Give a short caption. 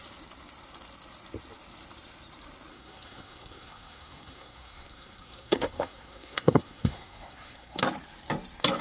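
Scattered clicks and knocks with short scraping, rustling bursts, like things being handled or stirred.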